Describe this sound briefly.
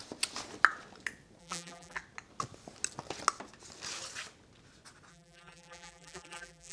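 Sheets of paper handled over a woodblock: irregular rustling and crinkling with many small clicks.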